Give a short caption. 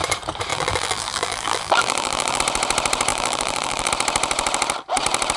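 Airsoft electric rifle firing.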